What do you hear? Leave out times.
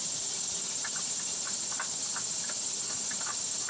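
Scattered small clicks and scrapes from a gloved hand working an oil filter back onto the engine up inside a wheel well, over a steady high-pitched hiss.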